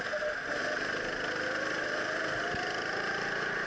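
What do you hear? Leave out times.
Go-kart engine running under way, its pitch rising and falling as the kart accelerates and lifts through the corners, over a steady high hiss.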